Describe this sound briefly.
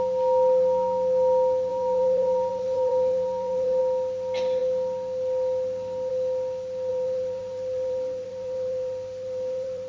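Buddhist bowl bell ringing out after a single strike: one clear tone with fainter higher overtones that wavers in loudness as it slowly fades.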